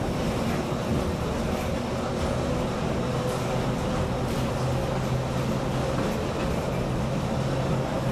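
A 3-foot (914 mm) gauge passenger train hauled by 1969 General Electric diesel locomotives running steadily along the track: a continuous rumble with a low, even engine hum.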